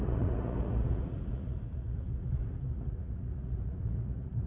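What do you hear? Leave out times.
Car driving on a wet road in rain, heard from inside the cabin: a steady low road and engine rumble as it gathers speed.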